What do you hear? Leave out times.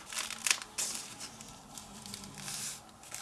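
Soft rustling and rubbing of paper as a gel print is laid onto a PVA-glued card cover and smoothed flat by hand, with a few short crinkles.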